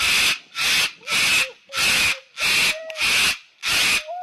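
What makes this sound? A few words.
cockatoo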